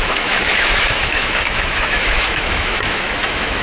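Steady wind noise with a few light wooden knocks and clicks, the clearest about three seconds in, as split firewood is handled and stood upright on a wooden chopping block.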